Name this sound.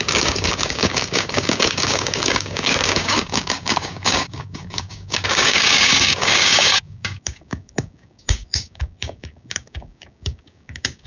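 toy packaging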